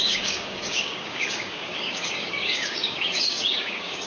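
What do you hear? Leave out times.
Dense birdsong.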